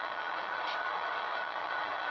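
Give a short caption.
Diesel locomotive engines running steadily, an even rumbling hum with a constant high tone through it, and a few faint clicks early on.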